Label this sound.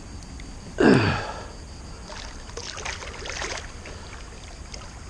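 human exhalation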